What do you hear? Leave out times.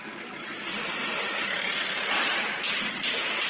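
Construction-site din.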